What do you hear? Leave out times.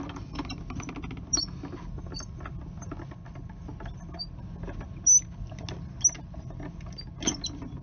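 Cutting plates and a paper die being handled and run through a die-cutting machine, with a string of small clicks and many short high squeaks.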